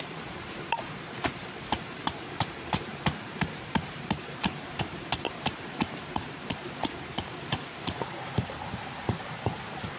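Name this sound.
food preparation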